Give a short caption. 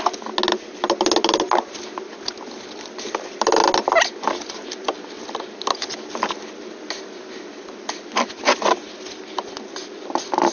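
Irregular metallic clicks, knocks and light scrapes from the BSA Fury's alloy twin-cylinder barrel block being handled and worked down over the pistons onto the crankcase, with a faint steady hum underneath.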